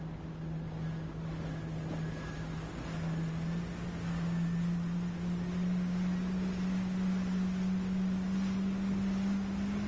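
Jet ski engine running at speed, its pitch climbing a little about three seconds in and again near the end, over a steady rush of wind and water.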